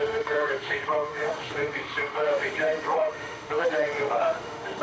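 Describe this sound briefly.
A man talking almost without pause, with the engines of solo sand-racing motorcycles running steadily underneath.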